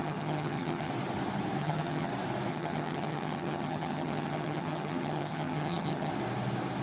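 Steady mechanical hum of a running household appliance, with a single faint click about six and a half seconds in.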